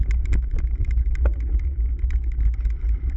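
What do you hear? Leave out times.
Cyclocross bike riding over rough dirt and leaf-covered ground, heard from a handlebar-mounted camera: a heavy low rumble of vibration and wind on the microphone with constant rattling and knocking from the bike.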